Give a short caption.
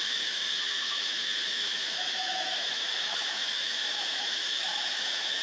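A chorus of insects droning steadily at a high pitch.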